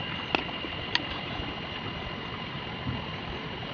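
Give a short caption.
Steady rushing outdoor background noise with a faint, steady high whine, broken by a few small clicks as steel wire is cut and bent with pliers.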